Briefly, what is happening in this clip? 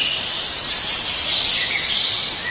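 Woodland birdsong: several songbirds singing and calling at once, a dense run of high chirps and trills that goes on without a break.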